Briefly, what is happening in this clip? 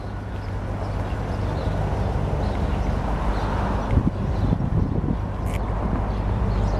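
2004 Land Rover Discovery's V8 engine idling steadily, with a few short clicks along the way.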